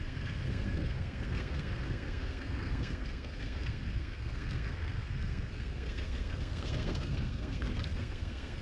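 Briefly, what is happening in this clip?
Wind buffeting the microphone of a mountain biker riding downhill on a dirt trail, over the steady noise of the tyres and scattered knocks and rattles of the bike over bumps.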